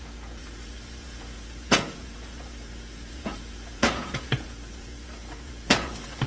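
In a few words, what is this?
frying pan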